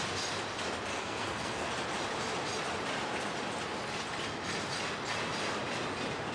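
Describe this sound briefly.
Double-stack intermodal container well cars of a freight train rolling past at speed. A steady loud rolling noise runs throughout, with the clacking of wheels over rail joints.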